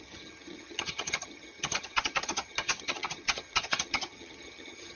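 Typing on a computer keyboard: a quick, irregular run of key clicks starting about a second in and stopping a little after four seconds.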